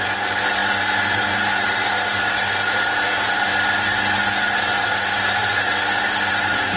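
BM450A tool and cutter grinder's aluminium oxide wheel grinding a flat steel bar held in a vise: a steady grinding hiss over the even hum of the wheel motor.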